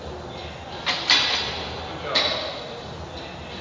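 Loaded barbell being racked onto the steel hooks of a squat stand: two sharp metal clanks a little after a second in, ringing briefly, then another sharp sound about a second later.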